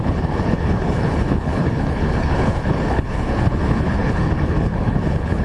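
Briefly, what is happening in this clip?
BMW R1200 GS boxer-twin engine running steadily under way, its note shifting slightly with the throttle, over a dense rush of wind.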